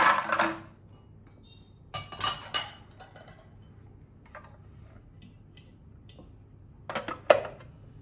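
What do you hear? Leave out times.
Ice cubes clattering into a juicer's plastic juice jug, tipped from a metal cup, with clinks of metal and glass.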